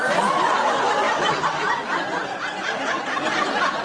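Studio audience laughing, many voices together at a steady level.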